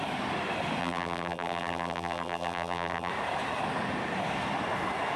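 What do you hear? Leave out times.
Electric multiple unit local train sounding a short horn blast.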